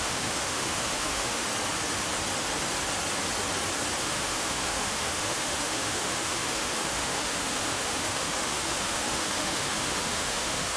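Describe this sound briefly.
Lincoln Center's Revson Fountain, its many vertical water jets splashing back into the basin in a steady, even rush of water.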